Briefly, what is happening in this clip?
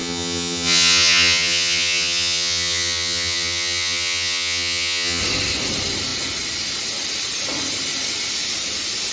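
CNC plasma cutting torch cutting steel plate.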